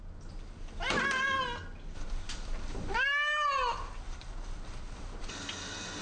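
Persian cat meowing twice in protest at being bathed, two long calls about two seconds apart, each rising then falling in pitch. Near the end, a hiss of spray water from a hand sprayer starts.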